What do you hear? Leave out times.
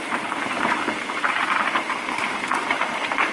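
A pot of thick, spicy broth with dough pieces at a rolling boil.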